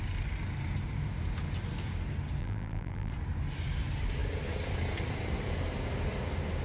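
Steady low rumble of engine and road noise inside the cabin of a car driving through town traffic.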